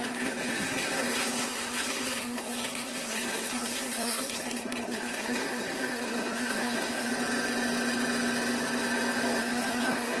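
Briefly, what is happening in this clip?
Bandsaw running and cutting: a steady motor hum under the rasp of the blade, which grows and eases several times.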